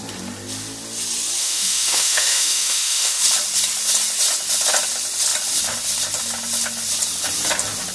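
Chowmein noodles sizzling in a hot wok as they are tossed with a spatula, with repeated scraping clinks of the spatula against the pan. The sizzle grows louder about a second in.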